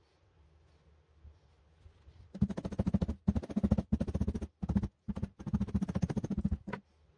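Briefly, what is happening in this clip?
Hammer pounding the new rubber sole of a Birkenstock clog to seat it on the cork footbed after gluing.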